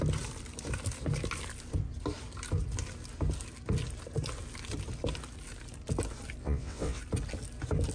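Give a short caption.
Thick churro dough being beaten by hand to work in the eggs.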